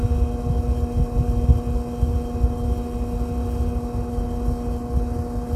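1960s Arvin model 7414 box fan running, its motor giving a steady hum over an uneven low rumble.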